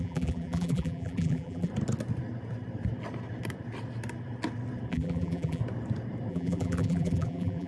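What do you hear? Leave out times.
Typing on a laptop keyboard.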